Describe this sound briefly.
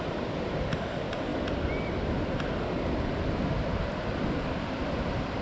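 Pacific Ocean surf breaking offshore and washing up a sandy beach: a continuous rushing wash of waves.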